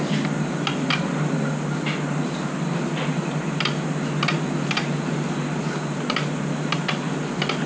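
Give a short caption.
Irregular small plastic clicks and taps as a Yamaha XTZ 125 speedometer housing is handled and a part at its side is fitted, over a steady low hum.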